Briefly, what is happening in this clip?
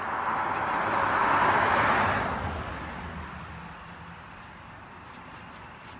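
A car passing by on the road.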